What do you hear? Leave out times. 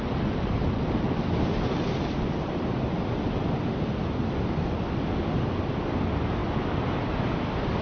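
Rough ocean surf breaking and washing against a rocky shore, a steady rushing noise, with wind buffeting the microphone.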